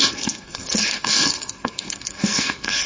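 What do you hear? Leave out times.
Leftover gelatin meat aspic being mashed in a plastic container: wet squelching in repeated bursts that sounds gross.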